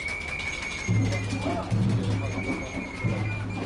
Demonstration, Budapest - Walking in the Underground
The Demonstration (see other recordings next to this one) for Ahmed by Migszol is walking down some stairs and 'vanishes' under the street.